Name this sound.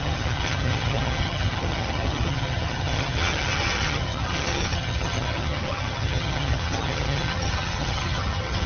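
truck engine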